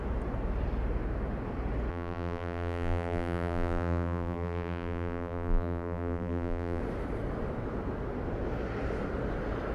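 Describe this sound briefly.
GMC Hummer EV electric pickup moving slowly.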